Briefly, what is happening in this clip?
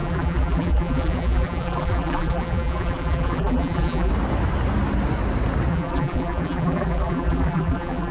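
City ambience.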